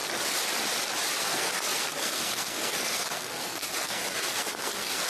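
Footsteps shuffling and crunching through a thick layer of dry fallen leaves on a steep slope, a rustle with each step.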